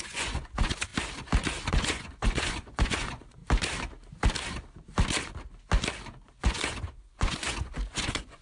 Slamming noise
Another sound accomplished downstairs at the bookstore called Nerman's Books and Collectibles on Osborne Street.
I used the fridge door to open and close to record 19 seconds of sound, however, the suction of the sound of the gasket of that refrigerator is heard in this audio to note - listen carefully!
bam, bang, slam, thud